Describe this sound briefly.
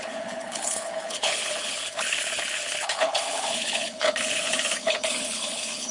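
Wooden box being handled: a thin wooden strip and pine panels rubbing, sliding and knocking together in many small clicks and scrapes, over a steady faint hum.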